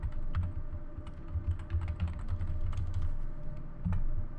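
Typing on a computer keyboard: an irregular run of key clicks.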